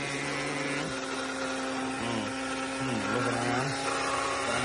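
Small electric blade coffee grinder running steadily, grinding coffee beans, its motor pitch dipping and recovering twice about midway.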